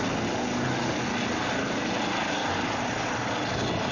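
Eurocopter EC135 air-ambulance helicopter hovering just above the ground, its rotor and turbines running with a steady, dense noise.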